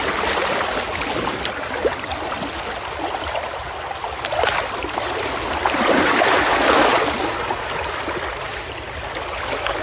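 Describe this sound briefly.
Water splashing and sloshing as a person wades through shallow water and plunges a bamboo polo fish trap down into it and lifts it out.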